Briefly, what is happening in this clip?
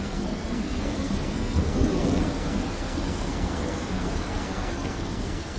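Heavy rain pouring and splashing steadily.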